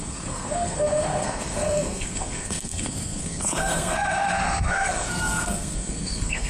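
A rooster crowing twice, the first call about half a second in and a louder second one about three and a half seconds in, over a steady high whine.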